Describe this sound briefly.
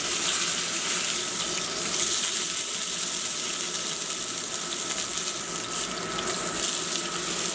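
Sous-vide-cooked striploin steak searing in a hot cast iron skillet: a steady sizzle full of fine crackles and pops.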